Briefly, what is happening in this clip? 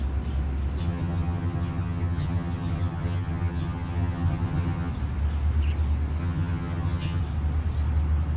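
Birds chirping now and then, in short scattered calls, over a steady low rumble that slowly grows louder.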